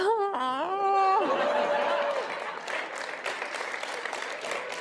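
Studio audience clapping and cheering, the claps slowly dying down. It opens with a drawn-out high vocal exclamation whose pitch wavers, lasting about a second and a half.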